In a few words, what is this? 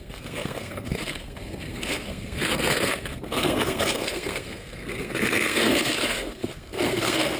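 snowboard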